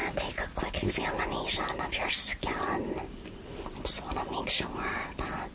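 A person whispering close to the microphone, with many short, sharp clicks among the whispered words.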